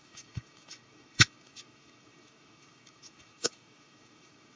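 A few sharp clicks of the Sigelei 213 vape mod's buttons being pressed over quiet room tone. The loudest click is about one and a half seconds in, and another comes near the end.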